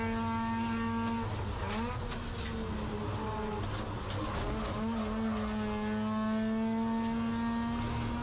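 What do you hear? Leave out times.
Mazda RX-8's four-port 192 PS two-rotor rotary engine running hard on track, its note climbing slowly in pitch under throttle.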